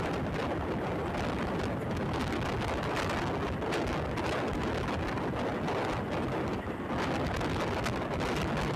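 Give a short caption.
Moving express train heard from an open window.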